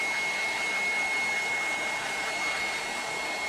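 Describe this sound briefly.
Handheld leaf blower running at full speed: a steady high whine over rushing air.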